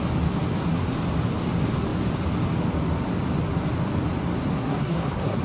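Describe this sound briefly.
Steady low rumbling background noise, even in level, with no speech.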